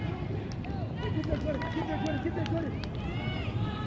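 On-field sound of a soccer match: players' short shouts and calls across the pitch, with scattered sharp knocks, over a steady outdoor background.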